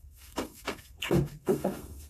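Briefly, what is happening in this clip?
Irregular knocks and clatters of bathroom cleaning: a long-handled cleaning tool and objects being moved around in a small tiled room.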